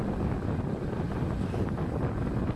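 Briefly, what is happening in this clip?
Steady wind rush on the microphone over the engine and road noise of a moving motorcycle ride.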